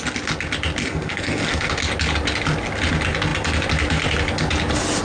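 Fast typing on a computer keyboard: a dense, irregular run of keystrokes that stops about five seconds in.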